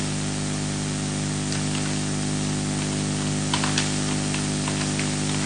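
Scattered, irregular keystrokes on a computer keyboard while text is typed, over a steady low electrical hum.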